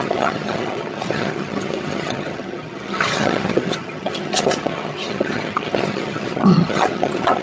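Fabric rustling and rubbing as layers of a sewn purse are pulled and pushed through a turning gap by hand, with small scattered clicks and a louder swell of rustling midway. A brief vocal sound near the end.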